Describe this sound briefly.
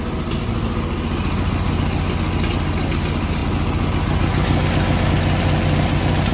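Fiat 126p BIS two-cylinder engine running on choke just after a first start, idling a little unevenly and slowly getting louder. Something in it knocks and taps, which the owner cannot yet place.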